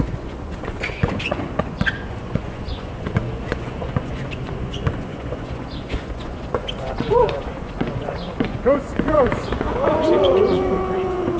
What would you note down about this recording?
and now, finishing up at PSP, a game of 4 on 4 develops.